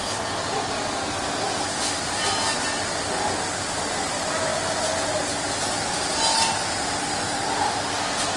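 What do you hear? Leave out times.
Bacci Master-Win 5-axis CNC machining centre running and milling solid-wood window and door frame parts: a steady spindle and cutting noise.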